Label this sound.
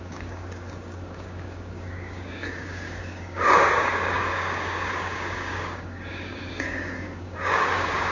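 breathing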